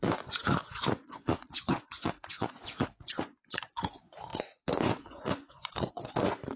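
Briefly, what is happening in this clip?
Hard ice being bitten and chewed, close to the microphone.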